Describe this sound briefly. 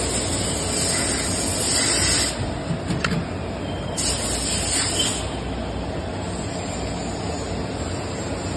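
Steady mechanical running noise of a compression moulding press in a factory, with a low hum under it. A few light clicks come through as the mould opens and the moulded parts come off.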